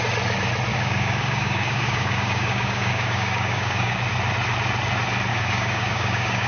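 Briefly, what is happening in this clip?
The tracked rice carrier's engine running steadily without a break.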